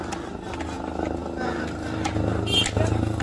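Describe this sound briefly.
Voices talking, with a motor engine running.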